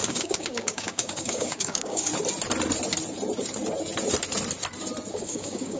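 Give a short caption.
A flock of Moradabadi bhure pigeons cooing, one warbling coo after another.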